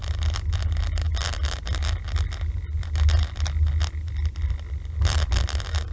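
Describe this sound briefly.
Car driving on a city street, heard from a dashcam inside the cabin: a steady low road and engine rumble with hiss and scattered ticks and rattles.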